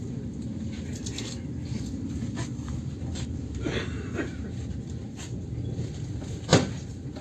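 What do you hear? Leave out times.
Steady low rumble of an ES2G Lastochka electric train, heard from inside the carriage as it rolls along a station platform.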